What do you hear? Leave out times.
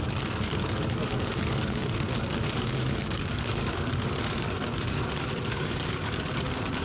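Ground fireworks fountain burning steadily: a continuous hissing spray of sparks with a dense fine crackle, like rain on a surface.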